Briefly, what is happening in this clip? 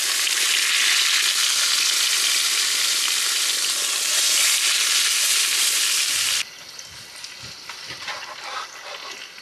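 Steaks sizzling loudly and steadily in a hot frying pan on a propane camp stove.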